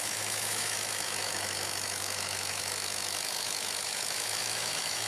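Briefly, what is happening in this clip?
Long-shaft outboard engine of a steel river boat running steadily at high power, its propeller shaft driving the boat against the current.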